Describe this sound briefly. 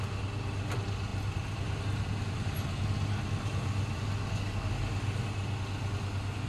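Double-die paper plate making machine running with a steady low hum.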